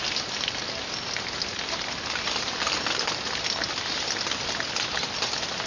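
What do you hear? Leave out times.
Light rain falling on a stone wall and the leaves around it, faint, with many separate drops ticking.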